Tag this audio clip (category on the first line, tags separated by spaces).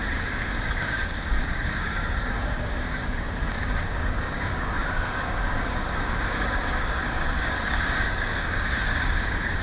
Soundscapes > Nature
field-recording data-to-sound modified-soundscape weather-data sound-installation nature Dendrophone artistic-intervention raspberry-pi phenological-recording alice-holt-forest natural-soundscape soundscape